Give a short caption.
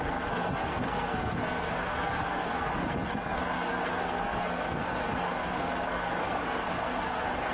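Heavy diesel machinery engine running steadily. The sound breaks off and changes abruptly a few times.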